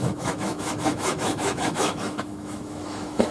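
Kitchen knife sawing back and forth through raw pork tenderloin on a plastic cutting board, a quick, even run of soft strokes that stops about two and a half seconds in. A single light knock follows near the end.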